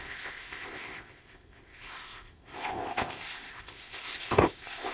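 Pages of a photo book being handled and turned, soft paper rustling and rubbing, with a couple of brief louder handling sounds about three and four and a half seconds in.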